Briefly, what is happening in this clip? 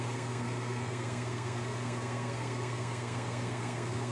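A steady low mechanical hum that does not change, with a faint even hiss above it.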